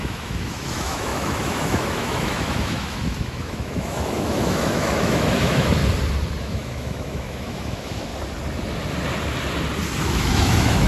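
Ocean surf washing onto a sandy beach, swelling and fading every few seconds as waves come in, with wind buffeting the microphone.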